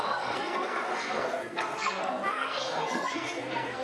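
A crowd of young children's voices shouting and chattering at once, many high-pitched voices overlapping.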